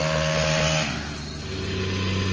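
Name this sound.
pole saw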